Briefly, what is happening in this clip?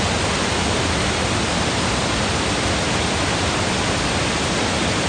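Mountain waterfall: a steady, unbroken rush of falling water.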